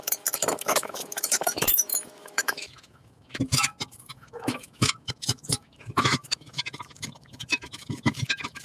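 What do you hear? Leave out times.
Sharp metal clinks, knocks and scrapes of a bar and hand tools working on a steel truck wheel rim.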